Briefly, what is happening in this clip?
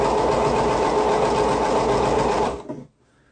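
Pfaff computerized sewing machine stitching a curved seam through two layers of fabric.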